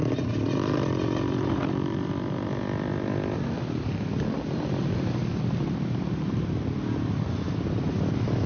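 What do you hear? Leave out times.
A pack of small motorcycles and scooters with aftermarket exhausts running together at speed, engines revving up and down.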